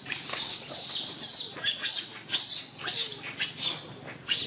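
Rapid high-pitched animal chirps and squeaks, several calls a second, each short and sharp.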